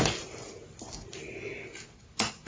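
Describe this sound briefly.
Knife blade cutting and picking at the tough fabric cover of a ballistic panel: a few sharp snips and clicks at irregular moments, with faint scratching of the cloth between them.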